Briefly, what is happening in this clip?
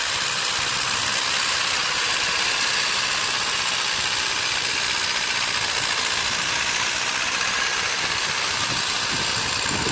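Ursus C-360 tractor's four-cylinder diesel engine running steadily while pulling a cultivator through tilled soil.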